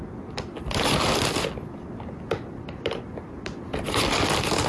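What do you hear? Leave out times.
Packaging crinkling in two short bursts as chocolate candies are taken out by hand, with scattered light clicks and taps between them as the candies are set down.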